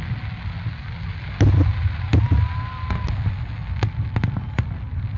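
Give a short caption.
Fireworks display: aerial shells bursting in a rapid run of sharp bangs over a steady low rumble.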